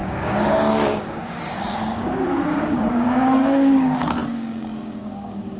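Sports car engines revving as cars accelerate away one after another: a short rise in pitch about half a second in, then a longer climb that is loudest about three and a half seconds in before falling away.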